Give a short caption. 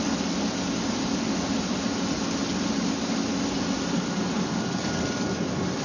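Heavy diesel construction machinery running steadily: a constant low engine drone with a thin, steady whine above it.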